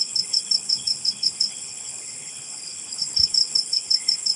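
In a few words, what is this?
insect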